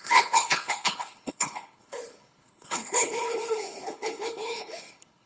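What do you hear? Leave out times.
A boy and his toddler sister laughing.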